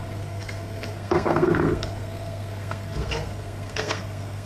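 Thick spice paste being tipped out of a glass chopper bowl onto fish fillets in a roasting tin: a brief scraping sound about a second in, then a few light clicks of the bowl near the end.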